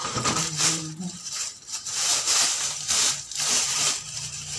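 Clear plastic packaging crinkling and rustling in the hands, in a run of short irregular rustles.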